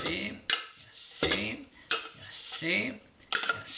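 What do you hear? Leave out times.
Metal spoon clinking and scraping against a container and a pastry-lined dish as thick quiche batter is scooped out and spread. There are about half a dozen sharp clinks, spaced unevenly through the scraping.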